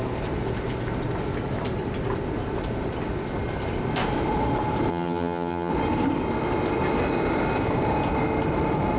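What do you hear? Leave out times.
Alstom Metropolis C830C driverless metro train standing at the platform with its doors open: a steady running hum from the train.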